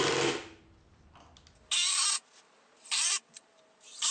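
Cordless drill driving screws into a wooden vise jaw. One burst at the start, then three shorter trigger pulses about a second apart as the screws are run in and seated.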